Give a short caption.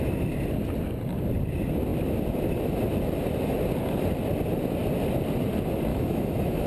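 Mountain bike descending a dirt fire road: steady wind buffeting on the bike-mounted camera's microphone over the rumble of tyres rolling on dirt and gravel.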